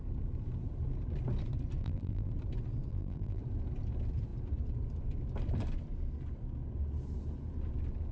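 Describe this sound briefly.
Steady low rumble of a car driving on an unpaved dirt road, heard from inside the cabin, with a few sharp knocks scattered through.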